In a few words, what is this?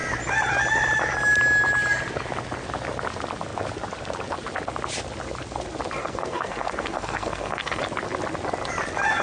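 rooster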